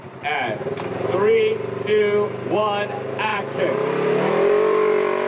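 Off-road camera buggy's engine accelerating, rising in pitch about three and a half seconds in and then holding a steady run. Shouting voices come before it.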